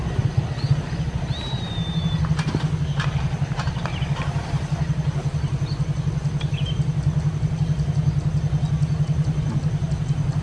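A small engine running steadily with a rapid, even putter, while small birds give a few faint high chirps over it.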